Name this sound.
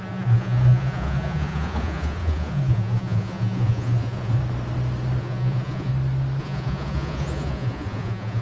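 traffic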